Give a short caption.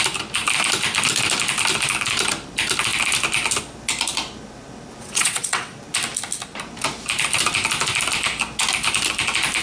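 Fast typing on a computer keyboard, in runs of rapid keystrokes broken by short pauses.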